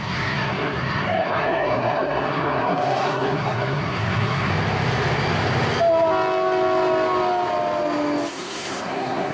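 Diesel freight locomotive's multi-chime air horn sounding twice: a blast of about two seconds, then a longer one starting about five and a half seconds in. Under it, the rumble of the approaching locomotives.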